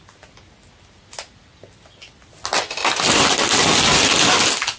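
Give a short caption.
A clear plastic zip-lock bag of wrapped sweets rustles and crinkles loudly as it is opened and rummaged through.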